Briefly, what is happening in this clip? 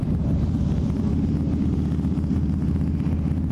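Jet engines of an Embraer ERJ regional jet running at high power as it moves along the runway.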